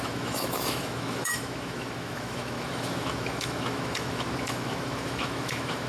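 A person eating with a metal spoon close to the microphone: slurping and chewing, with small clicks and one louder clink about a second in, over a steady low hum.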